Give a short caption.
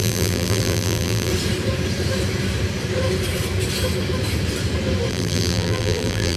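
Coal hopper cars of a freight train rolling past: steel wheels rumbling and clacking on the rails, with a high wheel squeal now and then.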